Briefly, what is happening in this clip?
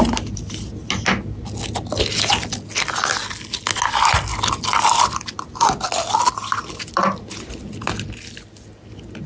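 Slime and clay squeezed and stretched by hand, giving irregular sticky clicks and small pops.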